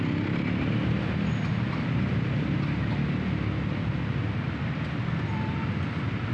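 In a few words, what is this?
road traffic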